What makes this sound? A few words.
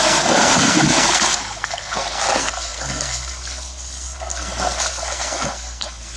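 water splashing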